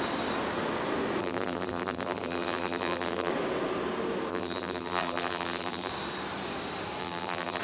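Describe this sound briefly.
Low-floor Alstom Citadis trams running close by on street track, with rolling wheel and motor noise over city traffic.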